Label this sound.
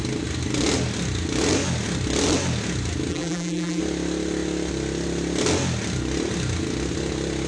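motorcycle exhaust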